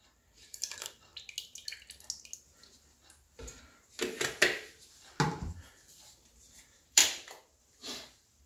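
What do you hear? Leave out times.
Buttermilk poured from a carton into a bowl of sliced onions and spices.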